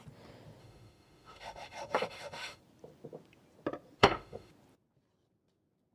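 A knife carving grilled chicken on a wooden cutting board: scraping and cutting sounds, then a few clicks and one sharp knock about three and a half seconds in, after which the sound cuts off.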